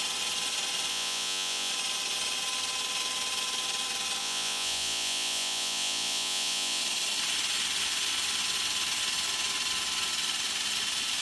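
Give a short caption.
Hydraulic wall saw running its large diamond blade through a reinforced-concrete foundation: a steady, loud, high cutting noise with a hum from the drive, its tone shifting slightly a few times.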